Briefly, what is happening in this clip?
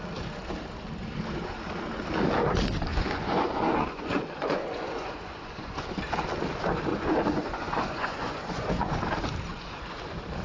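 Mountain bike riding down a dry dirt trail covered in fallen leaves: tyres rolling and crunching over leaves and dirt, with irregular knocks and rattles as the bike jolts over bumps and roots, and wind rushing on the microphone.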